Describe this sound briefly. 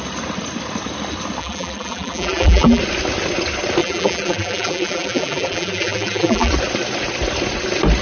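Bamboo roof poles being struck while they are fitted into the frame. There are a few single sharp knocks.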